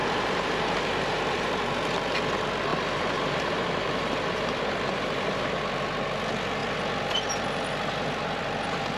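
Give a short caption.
Komatsu PC78US compact crawler excavator's diesel engine running steadily, a constant hum with a few scattered clicks.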